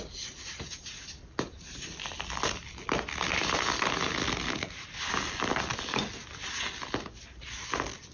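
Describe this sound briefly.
Blocks of pressed white powder crunching and crumbling: irregular gritty crunches one after another, with sharp cracks now and then as pieces snap.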